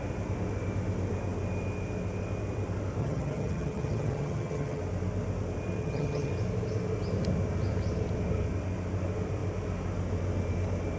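Passenger ferry's diesel engines running steadily as it berths, a low hum with a faint high whine coming and going. A few faint high chirps about halfway through.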